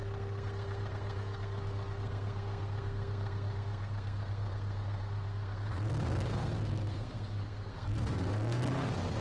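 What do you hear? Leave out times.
Scania V8 truck diesel engine idling with a steady deep hum.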